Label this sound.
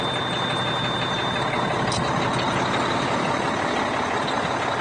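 diesel engine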